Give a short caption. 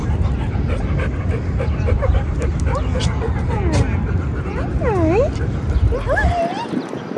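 Dog whining.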